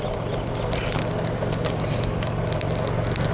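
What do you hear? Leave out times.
Wind rumbling over the microphone of a moving bicycle, with light clicks throughout.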